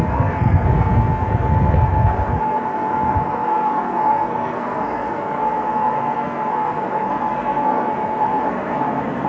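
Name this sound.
train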